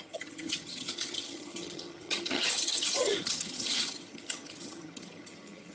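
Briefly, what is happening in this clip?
Hard plastic toy robots clattering and clacking against each other as they are rummaged out of a basket and set down, in scattered clicks with quieter gaps between.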